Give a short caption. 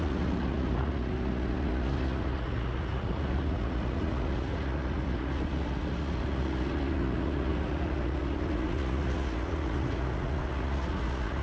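Honda Super Cub C125's single-cylinder four-stroke engine and exhaust under way, its pitch climbing and dropping back several times through the gears, over a steady low wind rumble on the microphone.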